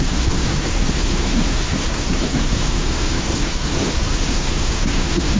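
Computer keyboard typing: a run of irregular, dull keystroke thuds, a few per second, over a steady low electrical hum.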